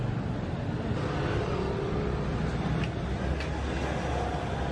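Street traffic: a steady rumble of passing motor vehicles, with two short clicks about three seconds in.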